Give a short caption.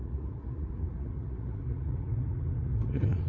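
Pickup truck engine idling steadily, heard from inside the cab as a low hum.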